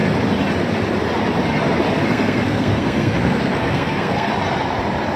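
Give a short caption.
Indian Railways passenger coaches passing close by at speed, their wheels running over the track in a loud, steady rush.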